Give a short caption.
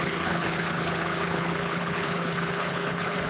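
Motorboat engine running steadily under load while towing a banana boat, with water rushing in its wake.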